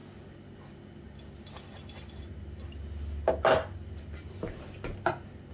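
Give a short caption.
Small steel parts (bearings, washers, a rod and a pipe sleeve) clinking as they are handled and set down on a wooden table.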